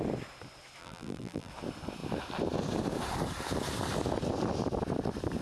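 Wind buffeting the microphone of a camera carried by a skier moving downhill, a rough rumble that comes and goes, with the hiss of skis sliding over snow.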